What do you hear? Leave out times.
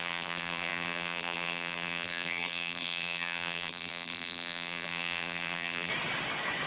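Shallow river running over stones, a steady rush of water, with birds chirping in short calls above it.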